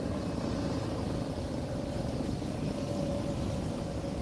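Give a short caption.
Road traffic dominated by the motorcycle engines of passing tricycles, a steady running rumble.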